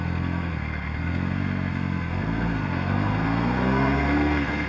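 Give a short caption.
Sport motorcycle engine at low speed.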